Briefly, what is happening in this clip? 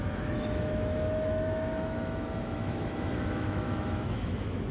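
McLaren P1's twin-turbocharged V8 heard from inside the cabin at speed on track, revving up and falling back again and again as the car accelerates and brakes, the engine note climbing in pitch several times.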